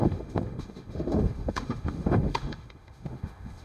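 Frontenis rally: the small rubber ball is struck by rackets and hits the court walls, making sharp knocks at uneven intervals that echo in the walled court, with running footsteps on the court floor.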